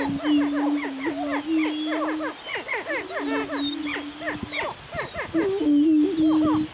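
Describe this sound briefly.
Greater prairie-chickens displaying on their lek.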